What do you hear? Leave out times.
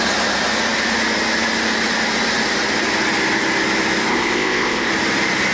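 Cummins ISX15 inline-six diesel running steadily on an engine test stand.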